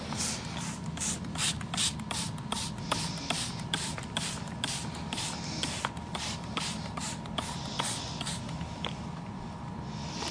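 Plastic trigger spray bottle squirted rapidly and repeatedly onto citrus leaves, short hissing squirts at about two to three a second, stopping about a second before the end.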